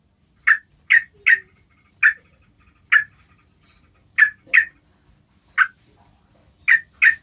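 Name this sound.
bulbul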